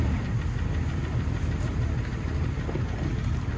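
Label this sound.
car engine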